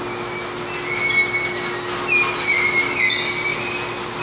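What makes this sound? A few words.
freight train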